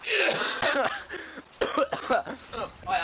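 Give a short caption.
Boys coughing and spluttering after a mouthful of ground cinnamon, mixed with laughter.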